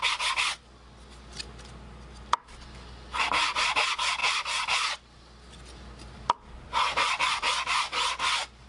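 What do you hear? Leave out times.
A wooden box panel is rubbed quickly back and forth on a sanding board, sanding off the leftover stubs of the CNC holding tabs.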